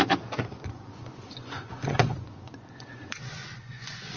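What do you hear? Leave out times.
Irregular metallic clinking and rattling of hand tools and loose metal parts being worked at the steering column.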